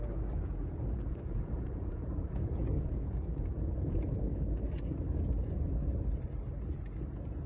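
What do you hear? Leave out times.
Steady road noise heard inside a moving car.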